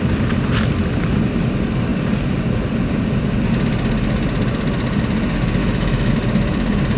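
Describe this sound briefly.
Pickup truck engine idling steadily, a low even hum.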